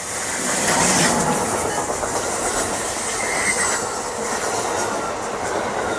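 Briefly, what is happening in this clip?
An Amtrak AEM-7 electric locomotive and Amfleet coaches pass at speed, with wheels rumbling and clattering on the rails.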